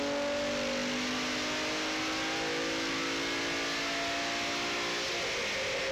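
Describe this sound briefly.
Infiniti G35's 3.5-litre V6 revving hard on a chassis dyno, very loud.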